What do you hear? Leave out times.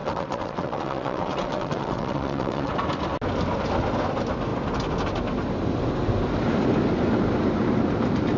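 Steady rumble and road noise of a moving vehicle.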